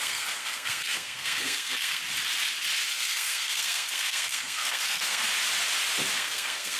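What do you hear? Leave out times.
Footsteps and crinkling of plastic bags being carried, with many small clicks and scuffs.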